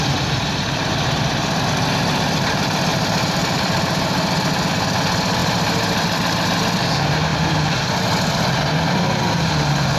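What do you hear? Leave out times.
Diesel engine of a heavily loaded dump truck revving up and down repeatedly as it strains to pull free from soft ground where it is stuck.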